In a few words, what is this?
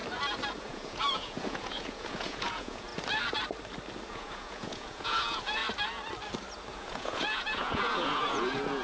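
goose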